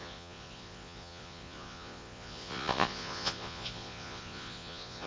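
Outdoor ambience: a steady background hush with faint bird chirps, and a quick cluster of three sharp clicks a little after halfway through.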